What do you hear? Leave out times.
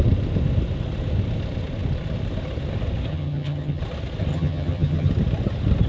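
John Deere tractor's diesel engine running under load as it pulls a reversible plough through stubble.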